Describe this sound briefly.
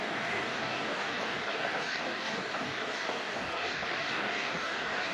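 A long merry-go-round coal train of hopper wagons, hauled by a Class 56 diesel, rolling past close by at speed: a loud, continuous rumble and clatter of wheels over rail joints.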